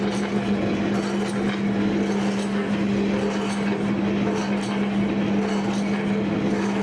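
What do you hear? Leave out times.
Motorised stirrer of a gas-fired stainless-steel cooking kettle running steadily, mixing oil and turmeric in the pan. It makes an unbroken hum over a constant hiss.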